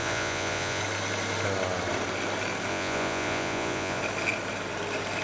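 Unbranded electric burr coffee grinder running steadily over a low motor hum, grinding coffee into a cup. It runs normally, without a grating 'grrr': the sign that its burrs are now set right after recalibration.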